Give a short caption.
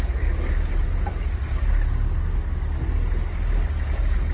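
Off-road vehicle climbing a rocky trail: a heavy, uneven low rumble of engine, drivetrain and buffeting, with scattered knocks and clunks.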